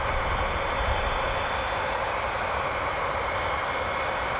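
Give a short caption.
Four TF33 turbofan engines of a Boeing E-3A Sentry running at low taxi power as it rolls slowly closer: a steady jet whine with several held high tones, growing slightly louder.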